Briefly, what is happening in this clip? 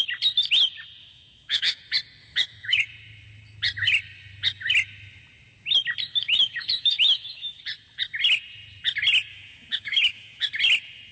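Sooty-headed bulbul (kutilang) calling.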